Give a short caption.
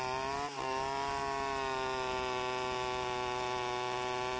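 Stihl 070 two-stroke chainsaw ripping a log lengthwise into boards at full throttle.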